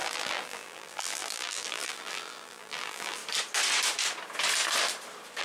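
Paper rustling and crackling in irregular bursts as a large fold-out paper user's guide is unfolded and handled.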